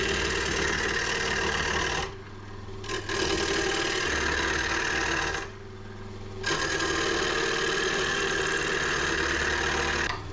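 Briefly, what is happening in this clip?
Wood lathe spinning a rough firewood log while a roughing gouge cuts it down: a loud, steady rough cutting noise over the lathe's motor hum, broken by several brief breaks.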